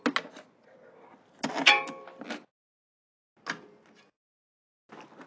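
Clicks and clunks of a Thule Easyfold 932 e-bike rack's clamp and strap fittings as a bike is secured on it: a few light clicks, a sharp clack with a brief ring about two seconds in, a single click near four seconds, then faint handling noises.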